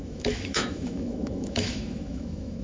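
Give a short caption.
Axe chopping into a fallen tree limb.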